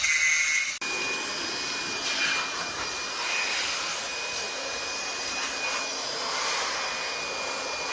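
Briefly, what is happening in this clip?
An angle grinder cutting a steel rebar stub off flush with a concrete wall, loud and brief.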